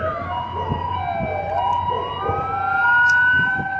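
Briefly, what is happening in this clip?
Sirens of several fire engines wailing and yelping over one another, running on an emergency call.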